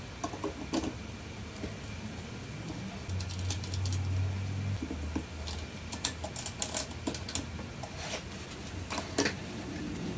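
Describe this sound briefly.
Irregular small clicks and taps of hands handling metal and plastic parts, a laser module being fitted onto a laser engraver's gantry carriage and its cable connector handled.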